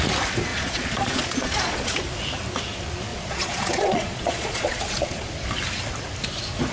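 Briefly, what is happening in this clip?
Hands digging and stirring in wet mud and muddy water: irregular squelches, small splashes and wet slaps, with many short clicks.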